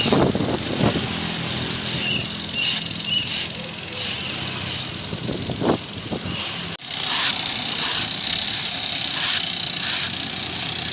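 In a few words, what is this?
brush cutter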